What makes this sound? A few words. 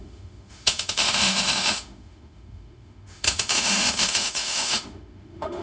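welder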